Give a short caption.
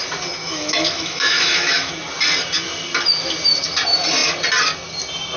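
A spoon stirring dal, water and turmeric in a pressure cooker, knocking and scraping against the pot in a string of irregular clinks.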